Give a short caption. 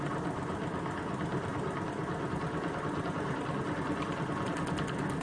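Homemade oscillating ('wobbler') model steam engine running steadily on steam from its small boiler, fired by a single wick burner.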